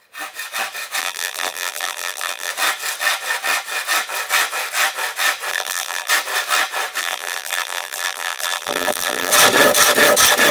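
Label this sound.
hand saw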